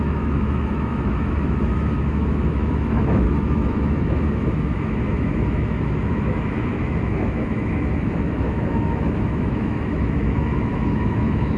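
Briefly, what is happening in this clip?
Running noise inside an E257 series 0 limited express train travelling steadily, heard through the window glass: an even rumble of wheels on rail, with faint steady tones above it.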